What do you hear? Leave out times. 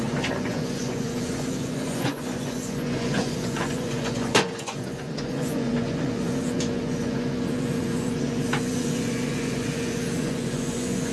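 JCB backhoe loader's diesel engine running steadily, heard from inside its cab, with a continuous drone.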